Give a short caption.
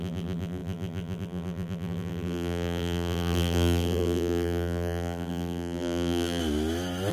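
Suzuki Xipo motorcycle fitted with a home-built two-cylinder two-stroke engine, running and revved in repeated quick throttle blips.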